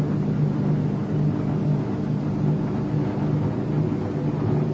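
Countertop hard ice cream machine (batch freezer) running with a steady low mechanical hum while it pushes frozen ice cream out of its discharge chute.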